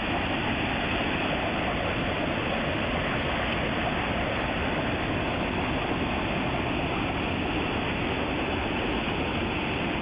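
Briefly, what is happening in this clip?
Steam and sulfur gas venting from a fumarole, a steady rushing hiss.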